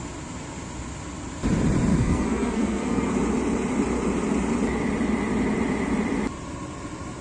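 Steady rushing air noise inside a car, from the air-conditioning blower and the moving car. It gets much louder about one and a half seconds in, with a faint high whine added later, then drops back abruptly a couple of seconds before the end.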